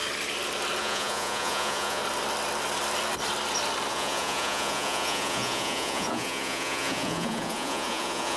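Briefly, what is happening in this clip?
Ryobi two-stroke full-crank string trimmer engine running at high revs with the cutting line spinning, with a few brief dips in speed.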